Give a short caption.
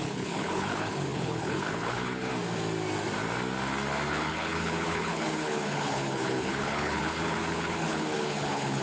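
Yamaha NMAX scooter's single-cylinder four-stroke engine running through its stock muffler, which had been gutted and has been rebuilt inside to sound close to original. The throttle is opened and closed in several slow swells, the pitch rising and falling, with an even, not noisy exhaust note.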